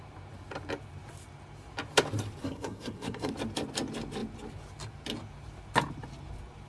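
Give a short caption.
Hand ratchet wrench clicking in irregular runs as it works the upper strut-mount nuts loose, with sharp metal clinks of the socket and extension.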